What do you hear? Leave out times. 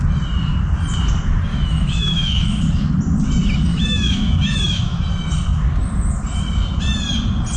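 Small songbirds chirping and calling over and over, with short, high notes that slide downward, sometimes several in quick succession, over a steady low rumble.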